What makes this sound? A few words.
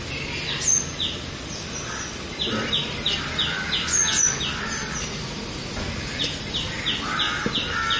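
bird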